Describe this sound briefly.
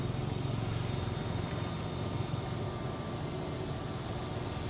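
Liugong motor grader's diesel engine running steadily at working speed.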